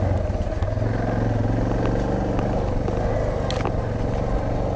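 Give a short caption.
Suzuki DR650's single-cylinder four-stroke engine idling steadily.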